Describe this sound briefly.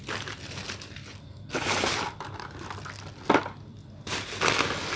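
Plastic bag crinkling and rustling as items are pulled out of it, in irregular bursts with short pauses between.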